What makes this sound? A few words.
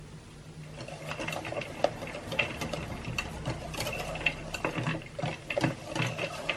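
whisk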